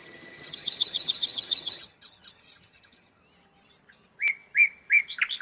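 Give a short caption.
Finches chirping in bursts of rapid, high trilled notes separated by pauses.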